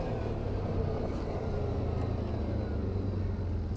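ATV engine running steadily, its pitch stepping up slightly shortly after the start.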